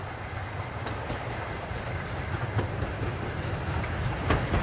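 LMS Ivatt 2MT 2-6-2 tank locomotive approaching bunker first with its coaches: a low rumble that grows steadily louder. A few sharp clicks of wheels over the rails come near the end.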